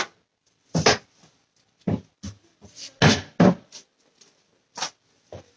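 Irregular knocks and clatter of kitchen items being handled and set down, about a dozen short sharp sounds with gaps between, the loudest pair about three seconds in.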